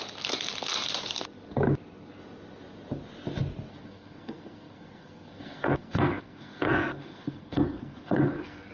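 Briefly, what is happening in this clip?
Chef's knife chopping a dark chocolate bar on a wooden cutting board: scattered cracks and knocks as the blade breaks through the chocolate onto the wood.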